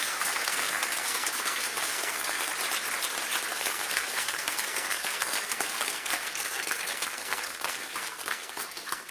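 Audience applauding, a dense steady clapping that dies away about nine seconds in.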